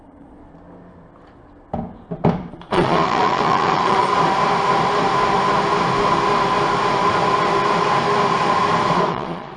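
Two knocks as the cup is set onto the base, then a Sencor Nutri Blend 1000 W personal blender motor running at a steady pitch for about six seconds, blending frozen fruit and milk into a smoothie, then spinning down near the end.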